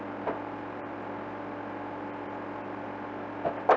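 Steady machine-like hum with a low steady tone, with a brief knock about half a second in and two quick knocks near the end.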